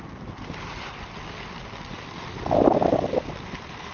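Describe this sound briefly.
Powerslide Next inline skate wheels rolling over a dirt and gravel trail.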